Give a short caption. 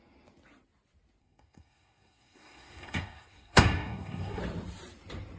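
A door being opened: a click.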